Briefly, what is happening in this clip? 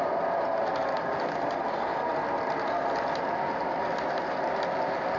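O-gauge model train, Lionel box cars behind Williams F-3 engines, rolling past on the layout's track: a steady rolling rumble with faint, irregular light clicks.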